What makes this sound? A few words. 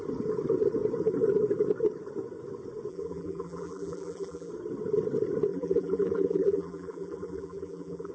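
scuba bubbles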